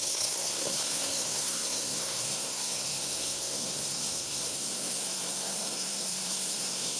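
Small model pneumatic engine with a metal flywheel, driven by compressed air from a hand-held blow gun: a steady hiss of air, joined about two seconds in by a hum that rises in pitch as the engine picks up speed, then holds steady.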